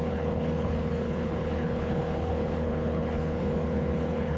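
Dinghy outboard motor running steadily, with a constant droning tone and a steady high whine over it.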